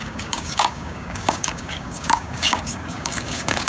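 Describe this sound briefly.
One-wall handball rally: a small rubber handball is slapped by gloved hands and bounces off the concrete wall and court.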